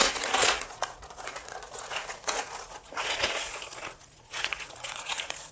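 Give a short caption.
Crinkling and rustling handling noise as a photocopier's waste-toner unit is cleaned by hand.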